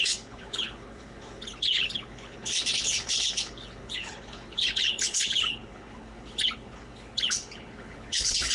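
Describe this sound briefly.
Pet budgerigars chirping in quick, high runs of chatter, with short pauses between runs.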